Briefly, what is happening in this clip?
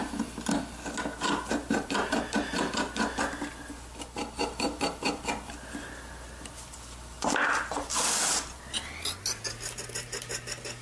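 Steel and cast-iron parts of a Stanley 4C hand plane clink, knock and scrape as the plane is assembled.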